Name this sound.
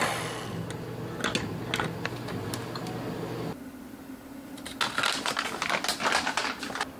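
hand mixer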